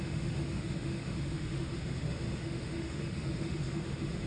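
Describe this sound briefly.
Steady low rumble inside the cabin of a jet airliner taxiing on the ground, with a steady hum running through it.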